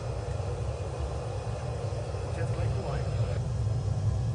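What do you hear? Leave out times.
Gas burner of a small crucible melting furnace running with a steady rushing noise.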